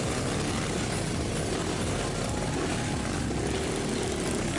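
Several trail motorcycle engines running together at close range, idling and revving unevenly as the bikes pull away from the start.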